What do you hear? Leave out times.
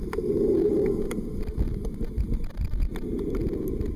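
Muffled, steady low rumble of water heard through a waterproof camera's microphone while it is submerged, with a few faint clicks.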